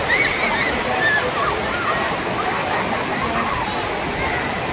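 Shallow river running over stones, a steady rush of water, with distant voices of people and children calling out over it.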